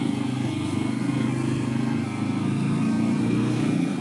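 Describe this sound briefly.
CFMoto CForce 600 ATV's single-cylinder four-stroke engine running steadily while the quad is ridden, heard close up from the rider's seat.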